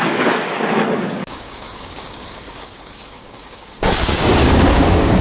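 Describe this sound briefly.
Thunder rumbling after a close lightning strike, with rain falling.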